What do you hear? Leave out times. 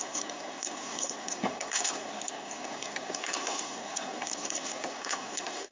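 Irregular small metallic clicks and taps as a sterling silver petrol lighter's parts are worked with a wire pick and pliers.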